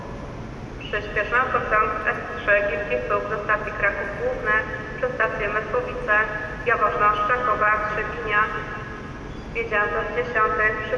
Recording from a train platform no. 4, close to the announcements speaker.
Recorded with DPA 4560 on Tascam DR-100 mk3.
województwo śląskie, Polska, 18 December